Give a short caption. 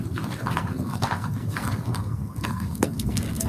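Footsteps crunching and scuffing on a dirt floor littered with wood debris, as irregular clicks and crunches, over a faint low hum.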